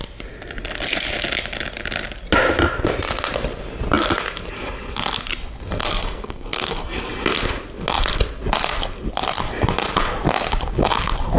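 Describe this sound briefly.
Close-miked crunching of raw basmati rice grains being chewed, a rapid run of small crisp cracks.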